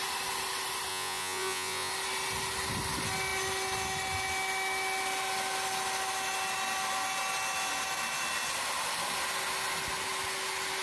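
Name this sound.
CNC router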